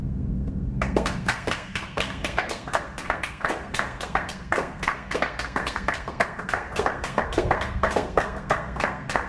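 A small audience applauding, starting about half a second in over a low steady hum. The individual claps stay distinct, several a second.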